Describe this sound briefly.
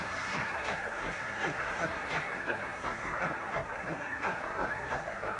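Prussian P8 steam locomotive 38 2267 hauling a passenger train past at a distance.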